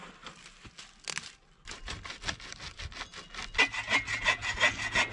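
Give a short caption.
Log-shelter building work in short, abruptly cut sections: wood being sawn in runs of repeated strokes, poles rubbing and scraping, and sharp knocks of wood on wood.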